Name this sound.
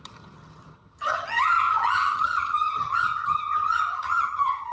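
dog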